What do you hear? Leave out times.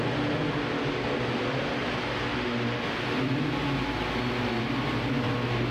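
Large 1:5 scale radio-controlled Bell 430 model helicopter flying at low height. Its drive whines and its 2.3 m main rotor whooshes steadily, the pitch wandering slightly as it manoeuvres.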